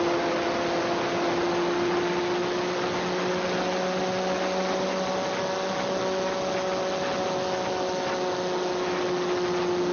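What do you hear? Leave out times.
Electric motor and propeller of an E-flite Night Vision RC plane running at a steady whine in flight, heard from an onboard camera with wind rushing past.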